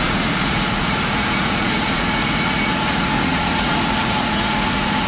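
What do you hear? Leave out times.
Mobile crane's diesel engine running steadily.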